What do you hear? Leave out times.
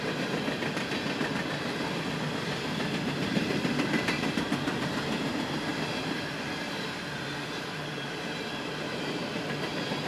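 Empty steel coal hopper cars of a freight train rolling past, a steady rumble with the clickety-clack of wheels over the rail joints.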